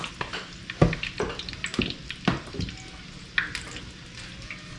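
Hot cooking grease frying, a steady low sizzle with irregular sharp pops and crackles that come thickest in the first three seconds.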